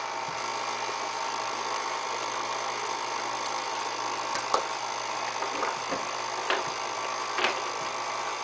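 KitchenAid Artisan stand mixer running steadily at low speed, its flat beater mixing creamed butter, sugar and eggs in the steel bowl, with a few short clicks.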